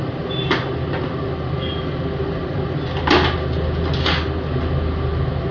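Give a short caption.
Metal knocks and clatters of aluminium idli steamer lids and idli plates being handled against the pots, about nine scattered clanks.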